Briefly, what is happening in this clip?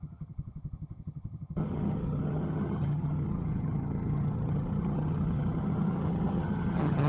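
Honda Grom's 125 cc single-cylinder engine idling with an even, rapid pulse.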